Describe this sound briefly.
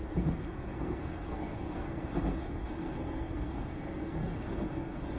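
Interior of a diesel railcar running steadily along the line: a continuous engine and wheel hum with occasional knocks over rail joints.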